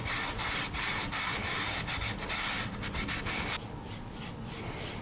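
A cloth rag rubbing quickly back and forth over a raw wooden paddle blade, wiping off excess stain and paint: a fast, dense scrubbing. About three and a half seconds in it stops suddenly, leaving fainter paintbrush strokes on the wood.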